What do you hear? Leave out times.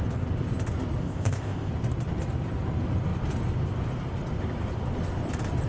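Steady low rumble of a moving passenger vehicle heard from inside, with a continuous scatter of rattles and clicks.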